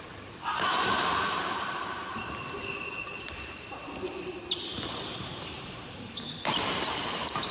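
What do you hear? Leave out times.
Badminton rally: racket strikes on the shuttlecock.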